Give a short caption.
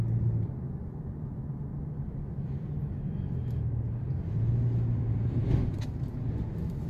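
Steady low rumble of road and engine noise inside a moving car's cabin.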